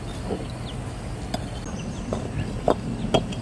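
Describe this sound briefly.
Fired clay bricks knocking and clinking against each other as they are set by hand into a path edging: a series of short, sharp knocks.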